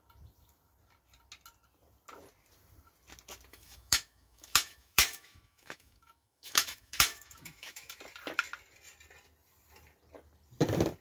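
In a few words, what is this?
hand tools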